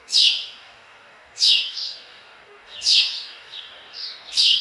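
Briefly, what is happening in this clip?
House sparrow chirping.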